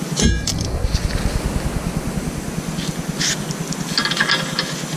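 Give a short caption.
Scattered metallic clinks and clicks as a new CV axle nut and a steel socket are handled and fitted on the front hub.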